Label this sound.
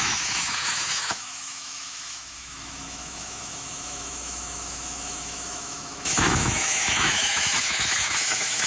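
plasma cutter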